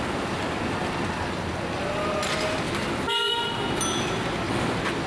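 Steady street traffic noise, with a vehicle horn honking once, briefly, about three and a half seconds in.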